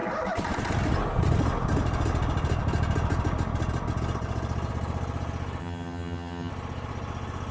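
Timber King 2000 sawmill's 999 cc petrol engine starting cold on choke: it fires a fraction of half a second in and runs evenly with a steady pulse, gradually getting a little quieter as it settles.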